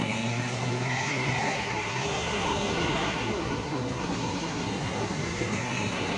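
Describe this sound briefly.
Road traffic at a busy junction.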